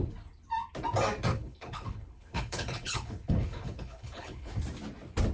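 Squeaks and irregular knocks and clatters from the lifting gear and the old Volvo Penta diesel engine as it is hoisted up out of its engine bay, with a few short rising squeals.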